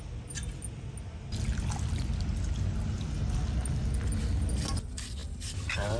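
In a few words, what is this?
dough mixing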